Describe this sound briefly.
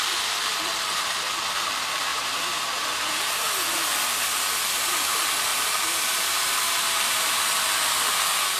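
Handheld corded electric power tool running steadily as it cuts into a block of ice: a steady motor whine over a hiss. Crowd voices murmur underneath.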